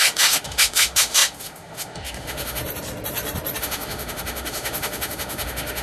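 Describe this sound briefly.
Rusty steel wire guard of an old table fan being scrubbed by hand to strip the rust.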